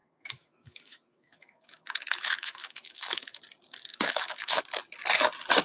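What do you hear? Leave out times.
Foil wrapper of a 2019-20 O-Pee-Chee hockey card pack being torn open and crinkled.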